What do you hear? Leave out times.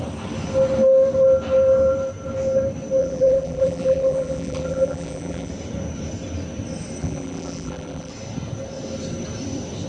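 Tram running on its rails with a low rumble.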